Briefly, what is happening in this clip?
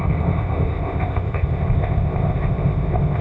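1995 Jeep Wrangler YJ's engine running as it drives a dirt trail, heard muffled through a GoPro's waterproof housing.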